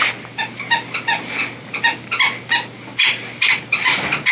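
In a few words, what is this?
dog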